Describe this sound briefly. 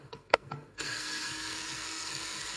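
Small cordless screwdriver with a Torx bit backing out the screws of a sheet-metal machine panel.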